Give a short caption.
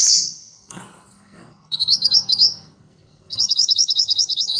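Minivet (burung mantenan or sepah, genus Pericrocotus) calling noisily.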